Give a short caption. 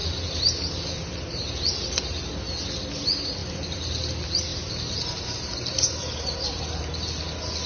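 Small birds chirping, many short high chirps repeating throughout, over a steady low background rumble.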